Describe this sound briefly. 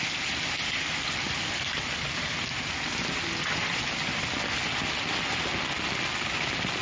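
Heavy monsoon rain falling steadily on floodwater, a dense patter of drops over the rush of flowing floodwater.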